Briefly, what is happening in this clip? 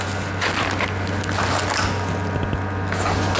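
Hot-air SMD rework station blowing onto a phone's flux-covered eMMC chip: a steady hum and hiss with irregular crackling as the flux paste heats.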